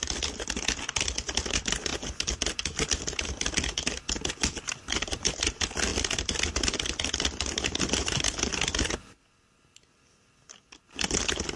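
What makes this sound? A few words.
keyboard typing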